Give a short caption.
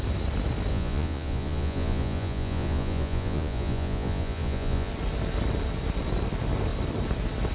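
Small multirotor drone's electric motors and propellers running steadily while it hovers, heard from the camera on board: a loud, even low rush of prop wash with a steady high motor whine over it.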